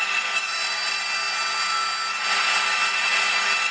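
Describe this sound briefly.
CNC router spindle running with a steady high whine while a quarter-inch end mill rough-cuts a walnut block.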